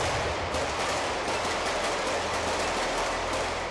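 Sustained rapid gunfire from several automatic weapons firing together on a shooting range, the shots running into one continuous stream.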